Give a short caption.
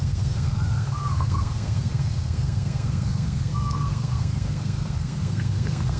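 Outdoor ambience.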